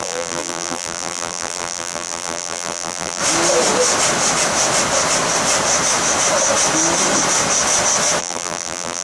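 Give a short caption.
Breath of fire.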